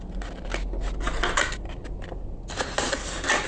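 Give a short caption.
Fingers handling a small handmade cardstock box, with card and paper rustling and scraping in irregular short strokes and a few light clicks and taps.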